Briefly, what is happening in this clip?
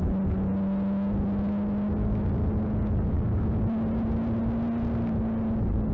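Rally car engine heard from inside the cockpit, running at nearly steady revs with gravel and road noise under it.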